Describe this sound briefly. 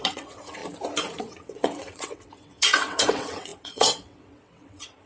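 Metal ladle stirring thin nihari gravy in a large metal pot as a flour, yogurt and onion paste is stirred in, knocking and scraping against the pot in irregular clinks.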